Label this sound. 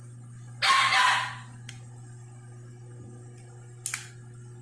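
dog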